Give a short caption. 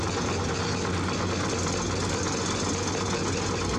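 Diesel engines of several hydraulic crawler excavators running together as they dig, a steady, unbroken engine noise.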